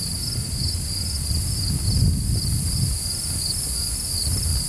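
Crickets chirping in a steady pulsing train of high chirps, about four or five a second, over a low rumble.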